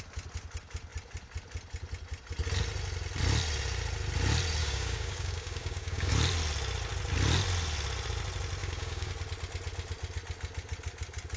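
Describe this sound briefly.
1973 BMW R75/5's air-cooled boxer twin idling with an even, steady beat.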